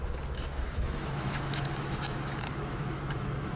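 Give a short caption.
A steady low hum.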